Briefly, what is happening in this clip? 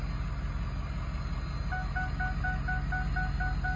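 Ford F-350 pickup's engine idling steadily, heard from inside the cab.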